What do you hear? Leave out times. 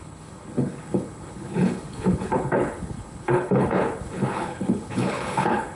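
Walnut boards being handled on a plywood tabletop: wooden knocks as they are turned over and set down on edge, with sliding rubs between.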